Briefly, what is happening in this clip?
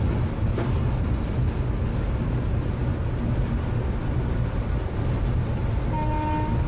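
Cab running noise of a WAP4 electric locomotive at speed.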